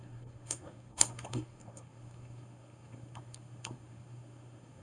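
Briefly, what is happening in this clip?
Scattered faint clicks of a computer mouse and keys, in small clusters of two or three, over a faint steady low hum.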